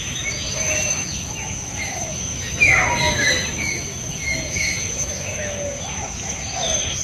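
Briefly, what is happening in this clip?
Birds chirping over a steady high insect whine.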